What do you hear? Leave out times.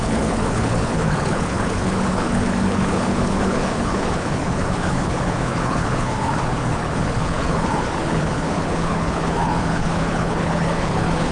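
Road traffic on a city street: cars passing.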